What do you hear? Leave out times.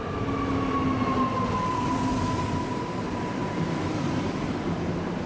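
ED78 electric multiple unit pulling into the platform and slowing to a stop, its wheels rumbling on the rails under a whine from the traction drive.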